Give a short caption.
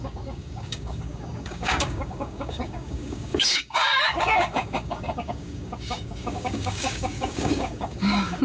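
A mother hen clucking in a quick, soft series while her chicks peep high and fast.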